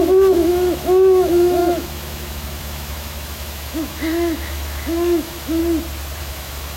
Soundscapes > Nature
Owls strong multiple 08/04/2023
Sound of owls next door
great-horn-owls, owls, birds, night